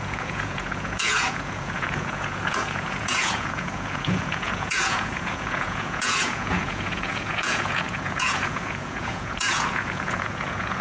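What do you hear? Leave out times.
Pork and vegetables sizzling steadily in a wok.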